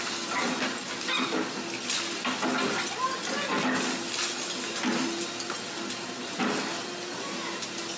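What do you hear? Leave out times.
Doosan tracked excavator running with a steady engine hum while it breaks down a concrete and brick building.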